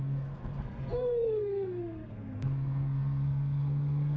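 Turbocharged Toyota 1JZ straight-six heard from inside the car's cabin, droning at steady revs. About half a second in the drone drops and a tone falls in pitch for about a second and a half. A sharp click comes just past the middle, and the steady drone returns.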